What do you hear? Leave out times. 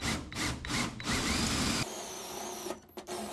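Cordless drill turning a bimetal hole saw through an aluminum boat hull.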